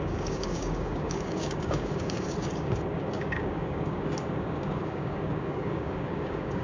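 Soft scratching, gnawing and a few small clicks over a steady hiss as a cat chews on a braided cord toy and paws at a wand toy.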